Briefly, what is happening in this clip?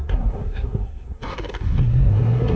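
4x4 engine pulling up a rocky dirt trail, its pitch rising in steps as it revs.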